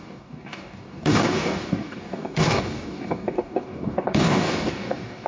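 Aerial fireworks bursting: three loud bangs about a second and a half apart, with smaller crackling pops among and after them.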